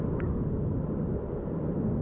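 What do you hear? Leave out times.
Hurricane eyewall wind and driving rain blowing steadily and loudly, heaviest in the low range, with scattered sharp ticks throughout.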